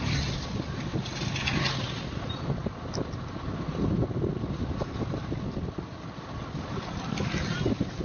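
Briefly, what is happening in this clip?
Wind buffeting the microphone outdoors: a low rumble that keeps rising and falling over wet-weather street ambience.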